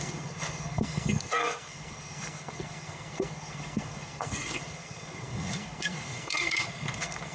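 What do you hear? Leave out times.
Aluminium pot and lid being handled: scattered knocks and clinks.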